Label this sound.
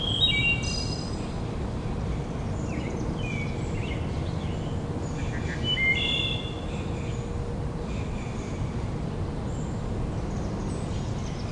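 wood thrush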